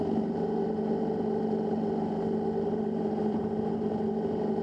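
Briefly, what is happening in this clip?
Motorcycle engine running steadily while riding along at road speed.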